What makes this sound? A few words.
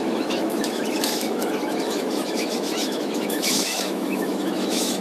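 laundry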